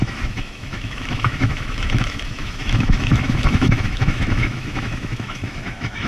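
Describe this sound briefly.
Mountain bike riding fast down a dirt trail.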